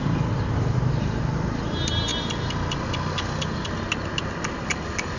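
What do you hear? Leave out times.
Steady low outdoor rumble, like distant traffic.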